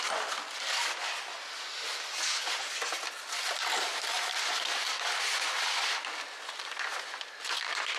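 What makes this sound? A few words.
plastic wrapping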